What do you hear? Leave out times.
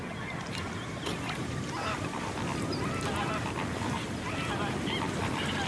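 A flock of flamingos calling.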